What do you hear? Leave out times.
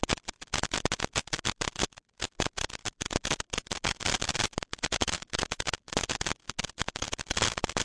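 Silverlit SpyCam toy helicopter in flight, its motors and rotor wash picked up by its own onboard camera microphone as a steady, very loud, clipped crackling noise.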